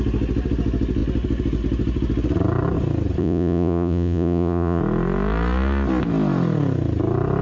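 CFMoto NK400's parallel-twin engine idling steadily through an aftermarket muffler. About two seconds in it is blipped several times, rising and falling in pitch, with one longer rev around the middle.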